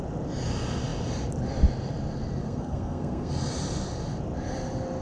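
Steady low rumble of outdoor background noise, with two soft breathy hisses and a single dull thump about one and a half seconds in.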